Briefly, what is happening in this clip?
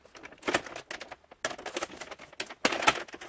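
Plastic dashboard switch panel being handled and pressed back into place: irregular clicks, taps and rattles of hard plastic trim.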